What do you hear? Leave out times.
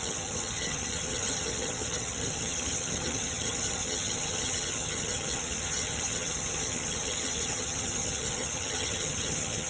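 Steak frying in butter in a foil-covered pan on a gas burner, sizzling with a steady hiss, under a steady low mechanical hum.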